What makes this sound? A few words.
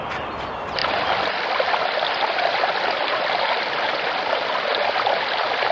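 stream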